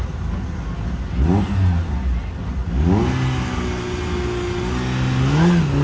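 Peugeot 106 rally car's engine on the start line: a short blip of the throttle about one and a half seconds in, then revs climbing about three seconds in and held steady and high, ready for the launch, with a small extra rise near the end.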